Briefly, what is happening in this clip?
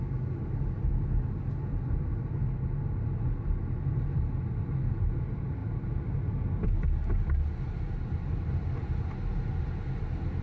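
Car driving, heard from inside the cabin: a steady low rumble of engine and tyre noise on the road.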